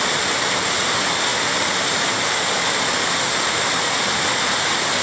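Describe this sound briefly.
Creek water tumbling over small rock-ledge cascades, a steady loud rushing and splashing that does not let up.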